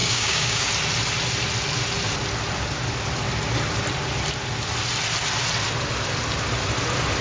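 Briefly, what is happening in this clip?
Hot oil in a wok sizzling steadily as battered eel deep-fries, with batter being drizzled into the oil to make crispy batter bits. The hiss swells several times when fresh batter hits the oil, over a steady low hum.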